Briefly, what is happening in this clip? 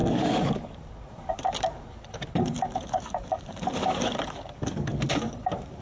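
Irregular knocks, fast rattling clicks and scrapes against a metal jon boat as a landed northern snakehead and gear are handled aboard.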